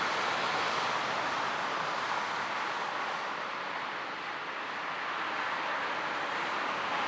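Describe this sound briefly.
The CFM56 jet engines of a Boeing 737-800 rolling along the runway: a steady rushing noise, even and without breaks.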